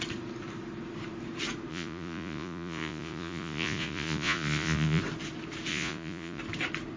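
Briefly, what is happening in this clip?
Pembroke Welsh corgi and black cat scuffling at play: paws and claws scrabbling and tapping on a wooden floor, with a few dull thumps.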